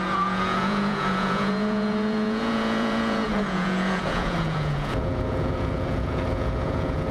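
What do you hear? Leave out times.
Ford Cortina's engine heard from inside the cabin, driven hard.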